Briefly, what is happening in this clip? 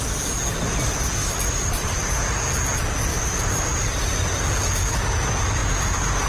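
An insect chirping outdoors.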